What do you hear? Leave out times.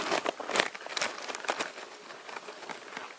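Leaves and small twigs rustling and crackling at close range as branches of a dense bush are pushed aside, with many small snaps.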